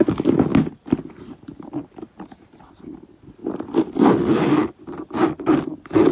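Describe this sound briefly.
Hands handling a Coach Mini Sierra leather satchel: irregular rustles, creaks and small clicks from the bag and its metal hardware.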